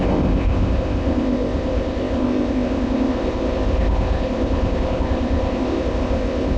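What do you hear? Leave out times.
Cupra Formentor VZ5's 2.5-litre turbocharged five-cylinder engine cold-starting on the stock exhaust.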